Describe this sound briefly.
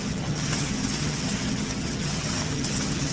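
Rain drumming steadily on the rainfly of an REI Half Dome 2 Plus tent, heard from inside the tent during a thunderstorm.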